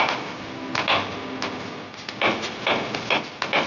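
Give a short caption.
Kitchen knife slicing carrots and lotus root on a wooden cutting board.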